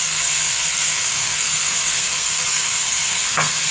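Minced meat, onion, grated carrot and freshly added shredded cabbage sizzling steadily as they fry in oil in a non-stick frying pan. One sharp click comes about three and a half seconds in.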